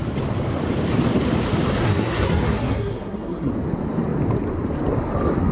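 Rushing white water of a river rapid churning around an inflatable raft, with wind and water buffeting the camera's microphone. The high hiss eases a little about two and a half seconds in.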